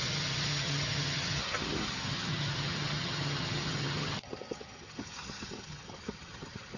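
Sausage patties sizzling loudly on a gas griddle over a steady low hum. The sizzle stops abruptly about four seconds in, leaving quieter scattered clicks.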